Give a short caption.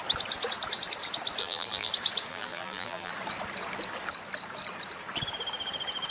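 Van Hasselt's sunbird (kolibri ninja, 'konin') singing.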